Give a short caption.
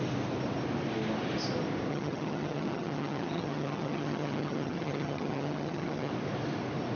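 Steady room background noise, an even continuous hiss.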